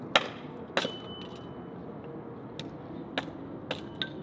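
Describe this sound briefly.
About ten sharp, irregularly spaced knocks and clinks of kitchenware, one ringing briefly, over a steady low hum.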